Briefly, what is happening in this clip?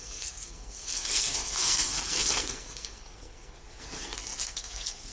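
Soft linen saree rustling as it is handled and spread out by hand, in a few swells.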